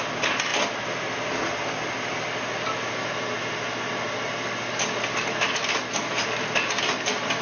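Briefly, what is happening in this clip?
Kodak Carousel 4400 slide projector running, its fan giving a steady whir. Over it the slide-change mechanism clacks repeatedly as the tray is stepped from slide to slide.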